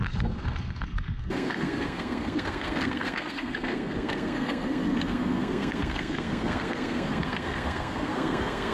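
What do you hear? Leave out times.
Mountain bike descending a wet, rocky trail and stony track: tyres running over loose stone, with a continual clatter of knocks and rattles from the bike. Wind buffets the microphone throughout.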